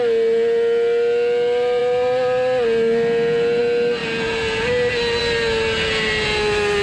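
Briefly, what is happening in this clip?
Yamaha R6 inline-four sport bike engine revving high under hard acceleration.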